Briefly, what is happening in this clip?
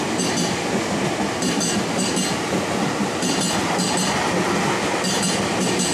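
JR East E259 series Narita Express electric train running along the platform.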